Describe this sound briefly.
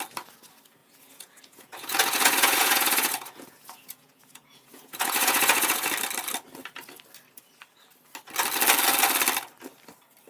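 Domestic straight-stitch sewing machine stitching in short runs.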